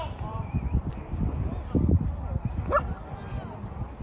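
Short shouts and calls across a rugby pitch, with a sharp rising yelp about three seconds in and a few dull low thumps on the microphone.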